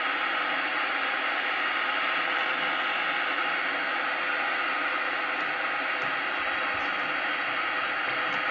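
SS-3900 Black AM/FM/SSB CB transceiver's loudspeaker giving a steady static hiss with no voice in it, which cuts off abruptly at the very end. The distant station's signal is lost in the noise.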